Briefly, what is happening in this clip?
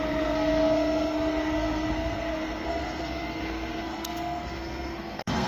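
Electric train locomotives' traction drives whining. First an E.464 moving off with its regional train, a whine of several tones that fades. After a sudden cut, an E.402B with Intercity coaches accelerating past close by, a chorus of whine tones rising in pitch.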